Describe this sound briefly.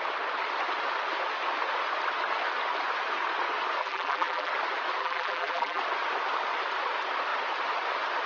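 Small forest stream running over rocks in a little cascade.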